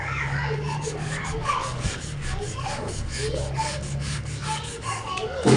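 Knife blade sawing through a block of polystyrene foam in repeated rubbing, scraping strokes, with a sharp click near the end.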